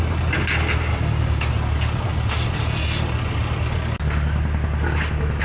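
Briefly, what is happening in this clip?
A heavy diesel engine running steadily at a construction site.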